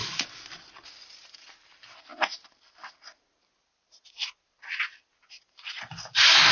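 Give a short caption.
A string of short handling noises: knocks and scrapes of metal parts as a sharpening jig's clamp is fitted to an iron axe head on a wooden table.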